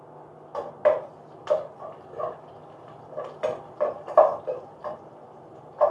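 A metal spoon scraping and knocking against a cooking pot as food is stirred: about a dozen irregular strokes, starting about half a second in.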